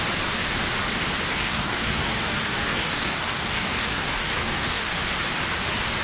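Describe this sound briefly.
Steady rushing water noise.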